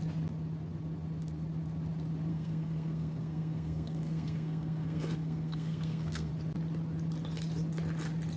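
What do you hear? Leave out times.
Close-up eating of a sauce-covered seafood boil: wet smacking, sucking and squishing of crab and shrimp meat, as scattered short clicks and crackles. A loud steady low hum runs underneath throughout.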